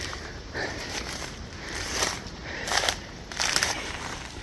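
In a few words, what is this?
footsteps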